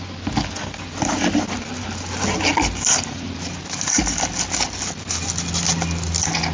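A mail package being torn open and handled by hand: irregular crinkling, tearing and rustling of the packaging, with sharp clicks, over a faint low hum.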